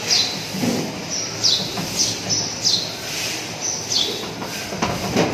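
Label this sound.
whiteboard eraser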